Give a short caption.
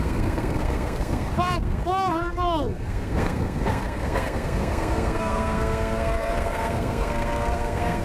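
BMW S1000 sport bike's inline-four engine running at road speed.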